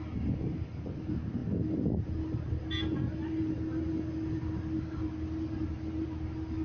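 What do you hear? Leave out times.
Diesel bus running along a winding mountain road, heard from inside near the back.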